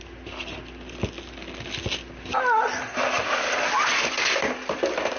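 Handling of a cardboard box and the clear plastic bag around a cordless reciprocating saw as it is unpacked. There are faint taps and clicks at first, then louder plastic crinkling and cardboard rustling from about two and a half seconds in.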